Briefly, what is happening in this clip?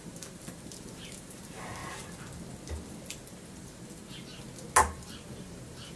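Raw chicken strips being laid down one by one on a wooden cutting board, giving a few short wet slaps and knocks. Underneath, the faint steady crackle of a wood fire.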